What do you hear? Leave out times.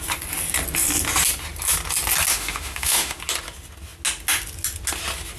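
Clear plastic blister pack being pried and peeled off its cardboard backing card by hand, the stiff plastic crinkling and crackling in irregular snaps. The plastic comes away from the card easily.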